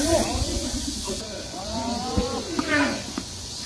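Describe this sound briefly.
Tennis balls struck by rackets in a doubles rally.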